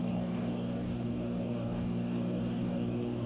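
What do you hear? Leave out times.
Cabin drone of a Cessna 310Q in flight, its two piston engines and propellers running steadily at cruise power. A faint higher tone drifts slowly up and down over the low hum.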